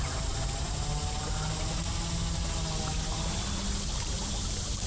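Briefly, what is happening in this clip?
River water trickling and running steadily.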